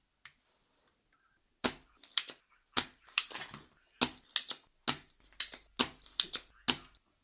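Spring-loaded desoldering pump (solder sucker) snapping as its plunger releases to suck molten solder from the USB port's pins: one sharp click at the start, then about a dozen more over five seconds, two or three a second, each ringing briefly.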